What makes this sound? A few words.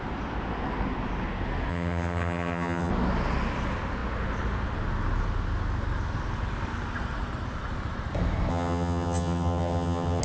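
traffic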